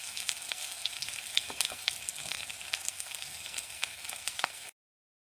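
Chopped onions frying in hot mustard oil in a kadai: a faint, steady sizzle with small crackling pops, cutting off abruptly near the end.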